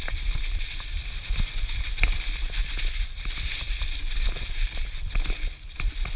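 Mountain bike riding over a dirt trail covered in dry leaves: tyres crunching through the leaves, with frequent rattling clicks from the bike. Constant heavy wind rumble on the handlebar-mounted GoPro's microphone.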